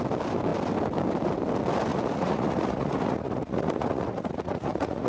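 Strong wind buffeting the camera microphone: a loud, rushing noise that turns gusty and uneven about three and a half seconds in.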